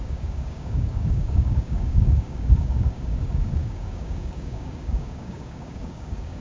Ambience - morning atmosphere - small stream - moutains - provence - south France - rooster - birds 6 am - wind gusts
Calm morning atmosphere recorded in the mountains in south of France.
Some wind, birds and roosters.
A small water stream nearby.
morning, ambiance, mountain, soundscape, field-recording, ambience, atmosphere, ambient, stream, water, wind, atmos, background-sound